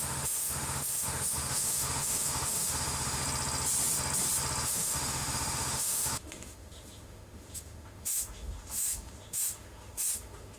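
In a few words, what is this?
spray can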